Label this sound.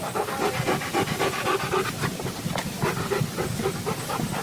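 panting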